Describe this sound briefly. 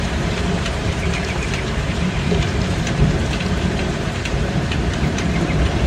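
Steady rain falling, with scattered drops ticking on the window glass and a low rumble of thunder underneath.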